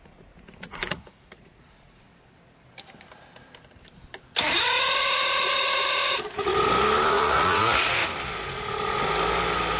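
1985 Mercury 90 hp two-stroke outboard being started: after a few faint clicks, the electric starter cranks for about two seconds about four and a half seconds in, then the engine catches, revs up briefly and settles into a steady idle.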